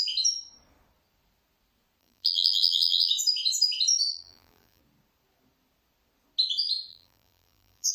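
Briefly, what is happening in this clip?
European goldfinch singing.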